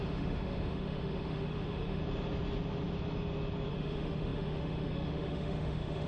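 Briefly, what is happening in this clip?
Wright StreetLite DF single-deck bus under way, heard from the rear seats: its diesel engine drones steadily under a constant low rumble of road and tyre noise, with a steady hum and no gear changes or sudden events.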